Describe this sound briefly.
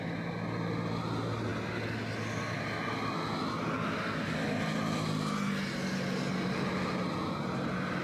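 Highway traffic: motor vehicle engines running, their pitch rising and falling, over steady road and wind noise.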